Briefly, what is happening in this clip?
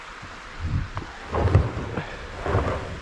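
Steady hiss of rain and running water.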